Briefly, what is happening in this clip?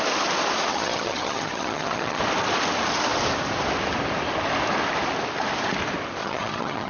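Small waves washing against a rocky lakeshore.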